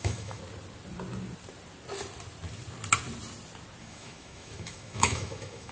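Handling noise on a workbench: about five light clicks and taps, spread over a few seconds and loudest about two and a half seconds in and near the end, with faint rustle between them.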